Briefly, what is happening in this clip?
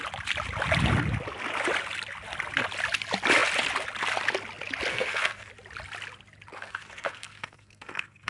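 A pike thrashing and splashing in shallow water over stones as it is landed.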